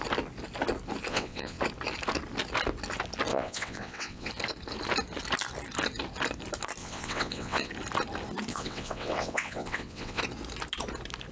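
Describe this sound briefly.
Close-miked eating of a cheeseburger: biting and chewing mouth sounds, a steady run of small irregular clicks.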